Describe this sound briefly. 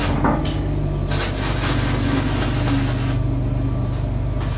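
Oil-paint brush strokes on a stretched canvas.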